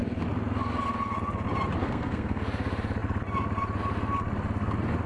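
A sport ATV's engine running at a steady, even throttle on a trail ride. A faint high whine comes and goes twice.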